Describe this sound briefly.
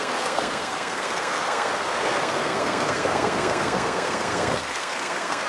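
Fast river water rushing and splashing steadily around a wading angler's legs.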